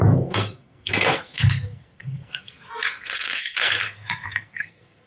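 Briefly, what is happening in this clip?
Irregular clicks, knocks and clatter of small parts being handled on a workbench: transformer leads, a plastic plug connector and multimeter probes bumping and rattling.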